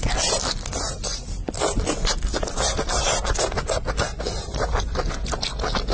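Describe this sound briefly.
Close-miked chewing of a napa cabbage leaf: many quick, irregular crunches and wet mouth clicks.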